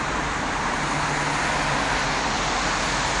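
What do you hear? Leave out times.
City street traffic noise.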